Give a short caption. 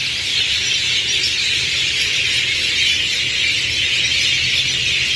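A large flock of birds in the trees making a loud, continuous racket of dense, high-pitched chattering calls.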